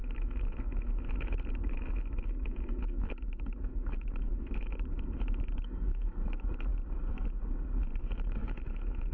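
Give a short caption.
Giant Stance 1 mountain bike riding along a dirt forest trail, heard through a camera mounted on the bike: a constant rumble of tyres on the dirt and wind on the microphone, with frequent small rattles and knocks as the bike goes over bumps.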